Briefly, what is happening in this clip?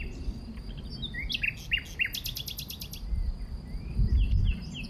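Several songbirds singing outdoors in short, varied phrases of chirps and trills, one after another throughout, over a steady high insect-like note.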